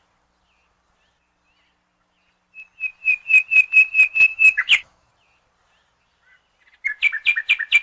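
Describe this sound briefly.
Looped recording of bird chirping: short runs of rapid, high chirps in three phrases with silence between.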